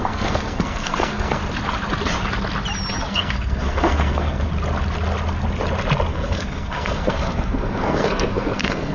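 A dog swimming in shallow river water, with light splashing and lapping as it paddles toward the shore.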